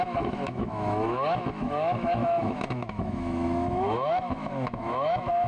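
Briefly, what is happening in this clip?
Lamborghini Aventador's V12 engine revved repeatedly while parked, with quick rises and falls in pitch, about half a dozen blips.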